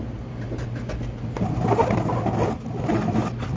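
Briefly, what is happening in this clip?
Flush-cut pull saw trimming walnut splines flush at a box's mitered corner: quick rasping saw strokes in three spells, with light clicks and knocks between them.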